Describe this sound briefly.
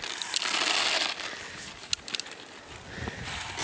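Dry feed rattling and rustling as it is poured from a plastic scoop into a feed box while sheep and goats crowd in to eat.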